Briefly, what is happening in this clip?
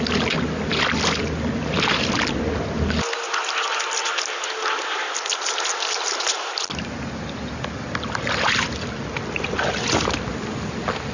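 1/10-scale Axial SCX10 III RC crawler driving through mud and water: wet splashing and churning from the tyres, with scattered sharp clicks and knocks.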